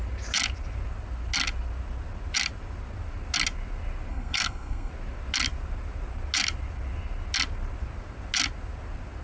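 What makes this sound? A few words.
ticking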